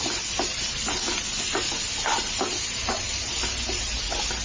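Chopped onions sizzling as they fry in hot oil in a kadhai, stirred with a wooden spatula that scrapes and taps the pan in quick, irregular strokes about three times a second over a steady high hiss.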